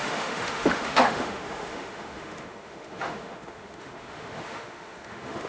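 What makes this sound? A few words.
wind and waves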